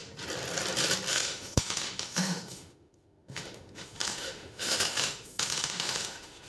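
Small brass screws and speaker terminals clinking and rattling as they are scooped up by hand and dropped into a bowl, in two spells with a short pause about halfway.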